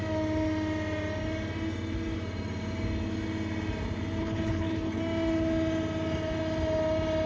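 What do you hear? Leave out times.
Small backhoe-loader tractor driving slowly, its engine running steadily with a steady whine on top of the engine noise.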